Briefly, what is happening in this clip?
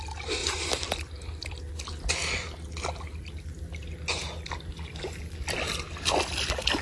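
Muddy water sloshing and trickling in irregular small splashes, as someone wades in it, over a steady low rumble.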